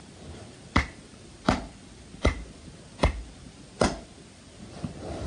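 Five hand claps, slow and evenly spaced about three-quarters of a second apart, followed by a faint rustle near the end.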